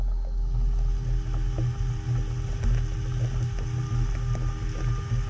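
Haas VF-2SS CNC vertical mill cutting under flood coolant: a steady spindle hum and low rumble with coolant spraying and splashing, and a few faint ticks from the cut.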